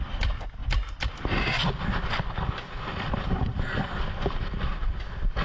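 Paintball fire: scattered sharp pops and cracks at irregular intervals, over heavy low rumbling and rubbing from the camera being knocked against clothing and gear.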